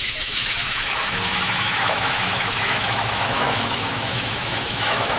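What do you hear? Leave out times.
Water hitting a carbon steel skillet.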